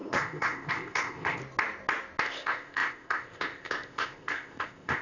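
A steady rhythm of sharp hand claps, about three a second, with three short low bass notes in the first second and a half.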